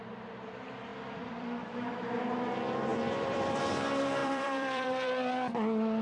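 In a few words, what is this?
rally car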